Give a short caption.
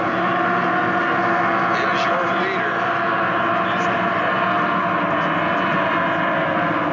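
Outboard engines of SST 60 tunnel-hull race boats running flat out, a steady drone made of several pitches layered together.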